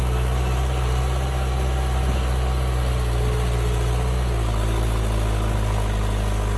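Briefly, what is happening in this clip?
Diesel engine of heavy earthmoving machinery running steadily at a low, even pitch.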